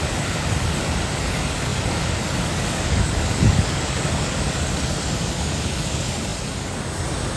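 Jägala waterfall: water pouring over a wide ledge, a steady rushing roar at a time of low flow. There is a brief low thump about halfway through.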